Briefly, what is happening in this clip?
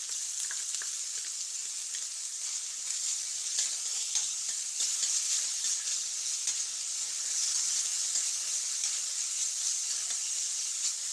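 Finely chopped onion sizzling in hot oil in a steel kadhai, stirred with a spatula that clicks and scrapes against the pan now and then.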